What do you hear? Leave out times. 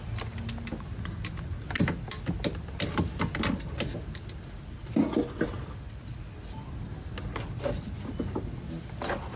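Hand tools and pliers clinking and tapping against engine parts and hose fittings: irregular small metallic clicks, with a few louder knocks.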